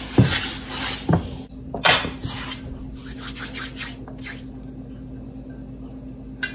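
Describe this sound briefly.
Biscuit dough being mixed by hand in a bowl: a utensil scraping and knocking against the bowl in uneven strokes, with a short pause and a couple of sharper knocks.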